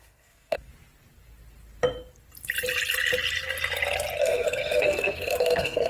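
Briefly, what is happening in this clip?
Rice water poured from a bowl into a glass mason jar.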